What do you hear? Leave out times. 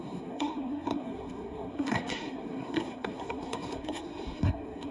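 Plastic screw cap being screwed onto a resin bottle and the bottle handled and set down: a few scattered clicks and knocks.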